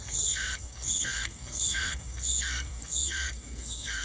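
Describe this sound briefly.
A cicada singing: a steady, high-pitched buzz.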